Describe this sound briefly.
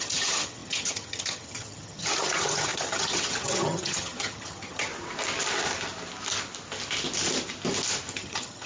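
Clear plastic film crinkling and rustling in irregular bursts as hands roll a cherry-filled strip of dough on it.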